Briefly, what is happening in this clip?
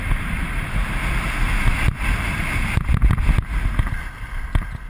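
Skis hissing and scraping over packed snow on a downhill run, mixed with wind rushing over the microphone. The hiss swells and eases with the turns, and scattered sharp knocks come through.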